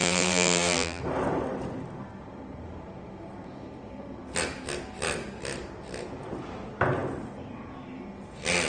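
Andu pneumatic engraver's handpiece buzzing steadily as its graver cuts into a metal Harley-Davidson engine cover, stopping about a second in. Several short bursts follow later.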